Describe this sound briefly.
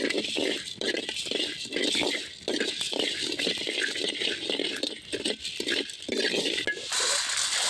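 Steel ladle stirring and scraping coriander seeds as they dry-roast in a metal kadai.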